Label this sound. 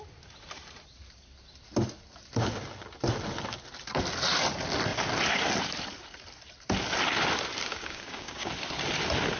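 palm fronds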